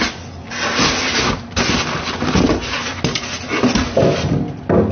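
Polystyrene foam packing insert being worked loose and lifted out of a cardboard printer box: a run of irregular scraping and rubbing of foam against cardboard, with knocks and a few short squeaks.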